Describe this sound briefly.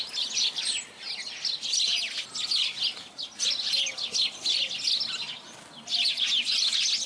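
Many small birds chirping rapidly and continuously in a dense chorus.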